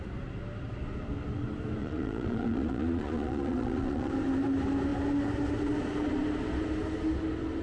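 Keihan Main Line electric train moving through the station, with a rumble and a motor whine that rises slowly in pitch. It grows louder to a peak about four and a half seconds in, then fades.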